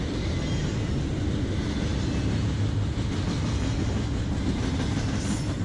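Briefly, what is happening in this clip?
Double-stack intermodal container well cars of a CSX freight train rolling past on the rails: a loud, steady noise of steel wheels on track that does not let up.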